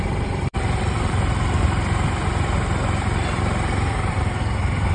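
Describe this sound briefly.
Honda Activa scooter's single-cylinder four-stroke engine idling steadily on its newly fitted carburettor.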